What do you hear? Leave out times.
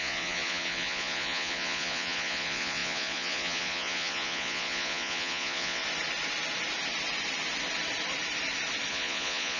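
Band sawmill running steadily, a constant machine whir with a hum of several fixed tones from the blade and its drive.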